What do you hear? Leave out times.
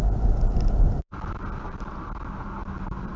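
Road and engine noise inside a moving car, picked up by a dashcam microphone as a steady low rumble.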